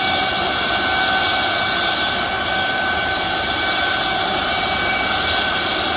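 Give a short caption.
McDonnell Douglas MD-900 Explorer helicopter running on the ground. Its twin Pratt & Whitney PW207E turboshaft engines give a steady high whine over an even rush of noise.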